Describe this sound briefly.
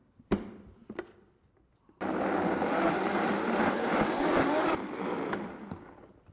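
Countertop blender puréeing a jar of chopped raw vegetables and fruit with liquid.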